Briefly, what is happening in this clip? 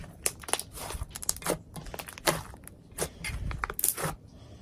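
Fingers poking, stretching and pressing soft white slime, giving irregular sticky clicks and pops, dense in clusters, as air pockets in the slime burst.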